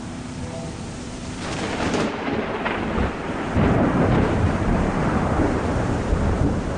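Thunder rumbling over steady rain, swelling to a loud peak about three and a half seconds in and then easing.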